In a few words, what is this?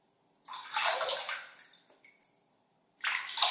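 water splashing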